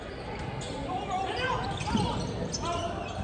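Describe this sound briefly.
Volleyball rally in an echoing gym: several sharp knocks of the ball being hit, over a steady murmur of players and onlookers.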